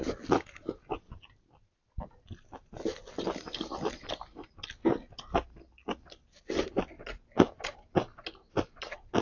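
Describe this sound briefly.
Close-miked chewing and crunching of a hand-eaten mouthful of fried pork, rice and leafy greens.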